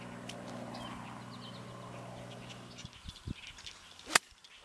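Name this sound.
engine, golf club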